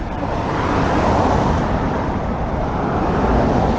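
A car passing on the street: tyre and engine noise that swells over the first second and then holds.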